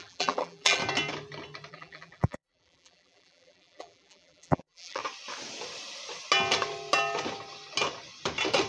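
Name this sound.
frying pan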